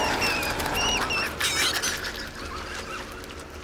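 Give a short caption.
Shrill chirping and squeaking calls of a pack of compys (Procompsognathus), small film dinosaurs.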